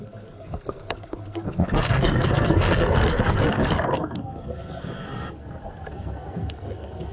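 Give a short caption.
Scuba diver breathing underwater.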